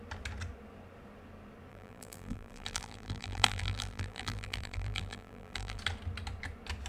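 Typing on a computer keyboard: a few keystrokes, a pause of about two seconds, then a quick run of keystrokes.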